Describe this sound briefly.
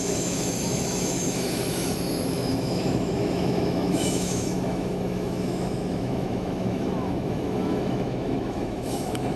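Inside a Stockholm C15 metro car running through a tunnel: a steady rumble of wheels on rail under a constant low hum.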